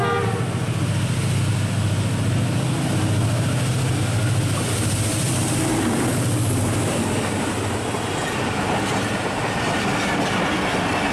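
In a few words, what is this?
train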